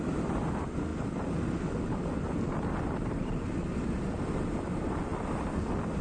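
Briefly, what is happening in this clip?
Steady, loud wind rush on the microphone over the engine and road noise of a moving motorcycle.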